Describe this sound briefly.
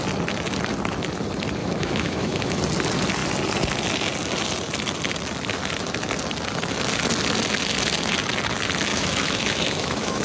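Long string of firecrackers going off, a dense, continuous stream of rapid crackling pops without a break.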